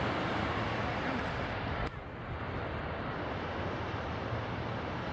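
Steady wind rumble on the microphone over breaking surf. The level drops abruptly about one and a half seconds in.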